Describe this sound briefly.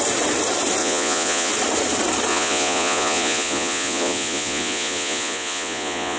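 Airbus H145 twin-turbine helicopter lifting off and climbing away: its turbine whine and rotor noise, loud and steady.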